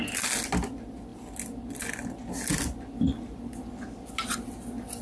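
Handling noises as a clip is fetched and fitted to hold a light pad: a brief rustle, then a few scattered light clicks.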